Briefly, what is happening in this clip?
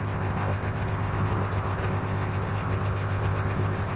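The engine of a 1930s-style sawmill runs steadily with a low, even hum.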